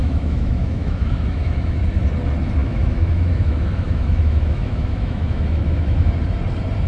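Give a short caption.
Steady low rumble of distant road traffic, with no distinct events standing out.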